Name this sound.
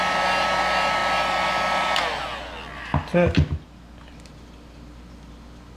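heat gun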